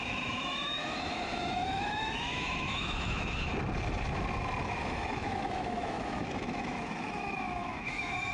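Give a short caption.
Kyosho Mad Van RC monster van's 2S brushless motor and four-wheel-drive gearing whining, rising and falling in pitch as it speeds up and slows, over a steady high whine and the rumble of its tyres on gravel, heard from on board.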